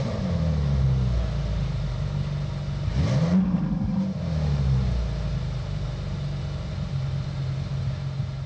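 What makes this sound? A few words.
car engine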